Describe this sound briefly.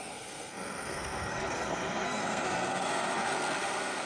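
Small hobby model jet turbine (a size-60 unit of about 13 pounds thrust) running and being throttled up and back down.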